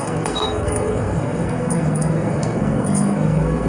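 Scattered light clinks and ticks of kitchen utensils against dishware, several short sharp strokes over a steady low hum, as paneer cubes are added to a pan of tomato gravy.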